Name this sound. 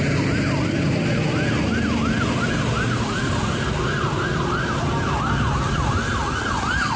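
siren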